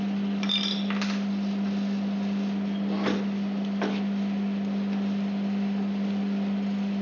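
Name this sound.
welding arc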